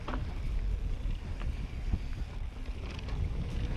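Wind buffeting a chest-mounted camera microphone as a mountain bike descends a dirt singletrack at speed: a steady low rumble, broken by a few sharp clicks and knocks from the bike over the trail.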